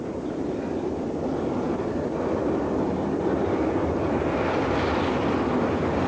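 Steam-hauled express behind an A1 Pacific locomotive approaching, a steady rumble that grows louder as it nears.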